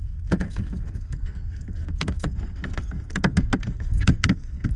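Irregular clicks, taps and light knocks as a freshly caught speckled trout is handled and measured on a boat's deck, busiest in the middle of the stretch, over a steady low rumble.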